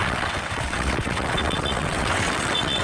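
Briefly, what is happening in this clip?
Wind buffeting the microphone on a moving vehicle, a steady rushing noise that rises and falls.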